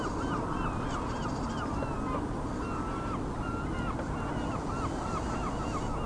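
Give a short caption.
A large flock of geese honking, many calls overlapping.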